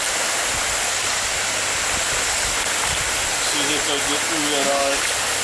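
Creek water running steadily over a shallow rocky riffle. A person's voice comes in briefly and quietly in the second half.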